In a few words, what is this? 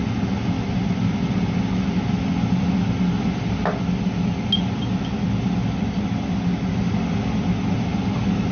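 mechanical hum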